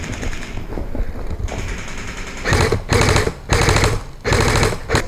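Airsoft rifle firing on full auto: a rapid rattle of shots in several short bursts in the second half, with fainter rapid fire earlier.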